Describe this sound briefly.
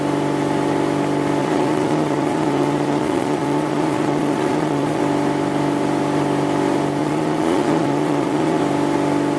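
Ski boat engine running steadily at towing speed, a constant drone with a steady rush of water over it.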